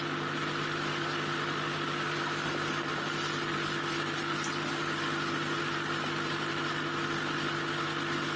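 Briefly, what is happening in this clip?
Aquarium bubbler running: a steady hum with a constant low tone under the even fizz of a stream of bubbles rising through the tank water. A few faint clicks now and then.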